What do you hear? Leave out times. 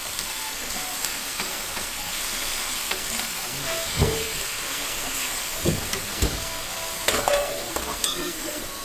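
Beef skirt steak sizzling on a hot griddle, a steady frying hiss.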